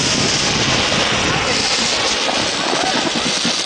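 Wind rumbling and buffeting on the microphone in falling snow, with a steady hiss and faint voices in the background.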